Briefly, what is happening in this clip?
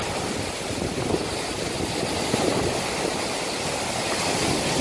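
Big ocean waves breaking and surging over a rock shelf: a continuous rushing wash that swells with each incoming wave.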